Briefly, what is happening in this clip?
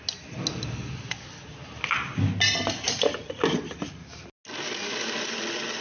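Clinks and knocks of a steel mixer-grinder jar being handled.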